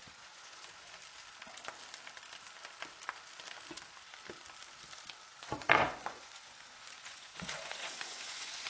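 Fried rice sizzling and crackling in a frying pan as sliced leek is pushed off a wooden cutting board into it and stirred in with a spatula. A louder short burst comes about five and a half seconds in.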